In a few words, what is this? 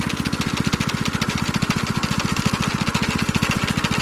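sickle bar mower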